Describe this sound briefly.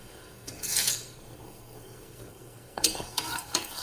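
A metal kitchen utensil clinking and scraping against cookware.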